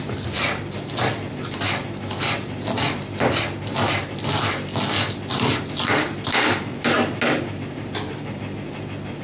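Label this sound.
knife chopping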